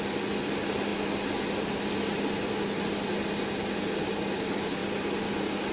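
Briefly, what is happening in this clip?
Cummins ISC 8.3-litre inline-six diesel of a 2001 NovaBus RTS transit bus running steadily, heard from on board, with a constant low hum that holds the same pitch and level throughout.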